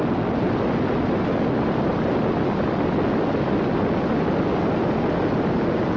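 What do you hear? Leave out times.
Steady drone of an Air Creation microlight trike's Rotax 582 two-stroke engine and propeller in flight, mixed with wind rush on the microphone.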